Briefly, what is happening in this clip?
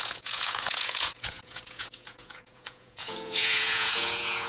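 Crisp Chinese cabbage leaves being torn apart by hand, a quick run of crackly snaps and crinkles.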